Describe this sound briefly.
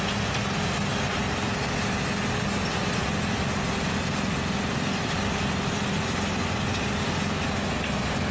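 YGX2113 drum wood chipper running steadily, its large electric motor and drum giving a loud, even mechanical drone, mixed with a diesel excavator's engine.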